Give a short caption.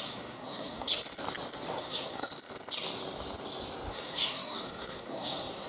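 Platform high heels tapping and scraping on a gritty concrete floor: scattered sharp clicks of the heels and soles.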